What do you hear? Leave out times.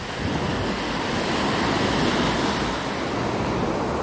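Small sea waves breaking and washing up a sandy beach.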